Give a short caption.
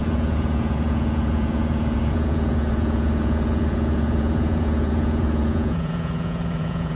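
Piston engine and propeller of a Super Cub–style bush plane, heard from inside the cockpit.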